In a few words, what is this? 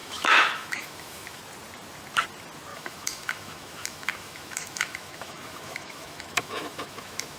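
cardboard packaging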